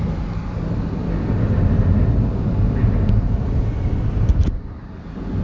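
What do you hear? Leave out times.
2020 Ford Transit T-150 van's engine idling, a steady low rumble heard from inside the cab with the door open.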